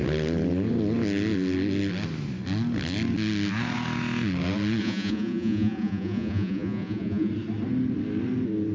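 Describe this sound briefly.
Kawasaki 250cc four-stroke motocross bike ridden hard round a dirt track, its engine revving up and dropping back again and again through the gears.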